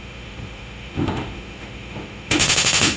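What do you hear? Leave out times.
Electric spark igniter of an Esmaltec Ágata gas stove.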